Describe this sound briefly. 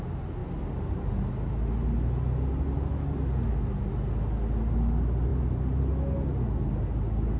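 Alexander Dennis Enviro500 double-decker bus heard from the lower deck.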